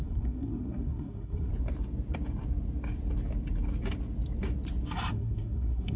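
People eating McFlurry ice cream with Skittles pieces from plastic spoons: quiet chewing and small spoon clicks, with a brief hiss about four and a half seconds in, over a low steady hum.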